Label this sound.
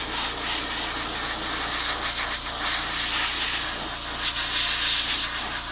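airbrush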